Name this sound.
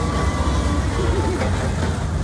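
train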